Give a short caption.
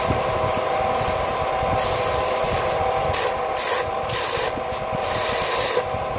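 Wood lathe running with a steady hum while a turning chisel scrapes and cuts the spinning wooden spindle in repeated passes. The chisel is a new, not yet sharpened blade made from the steel of a Mitsubishi L300 coil spring.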